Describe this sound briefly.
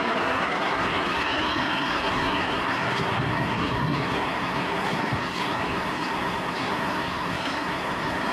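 Passenger train rolling away over the rails, its rumble fading steadily. A few sharp wheel clacks over the rail joints sound along the way.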